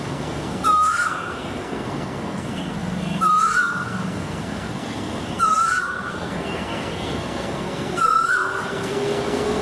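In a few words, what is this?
koel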